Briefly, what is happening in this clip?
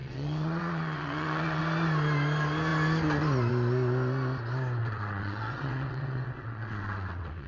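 A Lada 2107's four-cylinder petrol engine running hard as the car drives past. Its pitch rises and drops several times as it is revved and let off.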